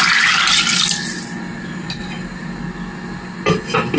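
Water poured from a bowl into a pot, splashing for about two seconds. About three seconds in come a few quick clinks as a glass pot lid is set on.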